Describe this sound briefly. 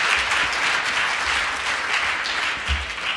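A seated conference audience applauding at the close of a talk: a dense, steady clapping of many hands.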